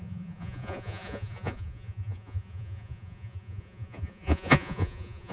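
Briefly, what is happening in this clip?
A low, steady hum inside a car cabin, with rustling and a few sharp clicks as a handheld camera is moved about the rear seats.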